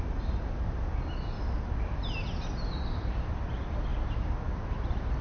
Soundscapes > Nature
Birds Singing with City Noise Floor in the Background
Birds singing on November saturday morning with the city noise in the background